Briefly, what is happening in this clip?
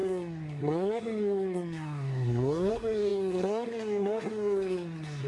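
Mk2 VW Golf GTI 1.8 16v inline-four engine free-revving through its exhaust: about eight quick throttle blips, each rising sharply in pitch and falling back more slowly.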